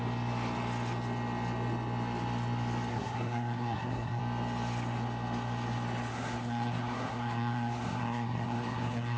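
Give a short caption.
Industrial vacuum running steadily at full suction with a strong hum, its 1-1/2 inch hose wand drawing Portland cement powder out of a steel drum. A few brief rushes of noise come as the wand gulps in material.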